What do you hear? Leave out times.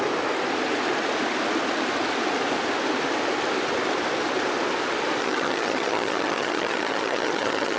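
Water rushing over a dam spillway and churning through the whitewater below it: a steady, unbroken rush.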